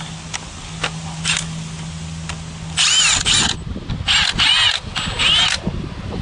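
A power drill run in four short trigger bursts, its motor whine rising and falling with each pull, starting about three seconds in. Before that there is a low steady hum and a few light metal clicks.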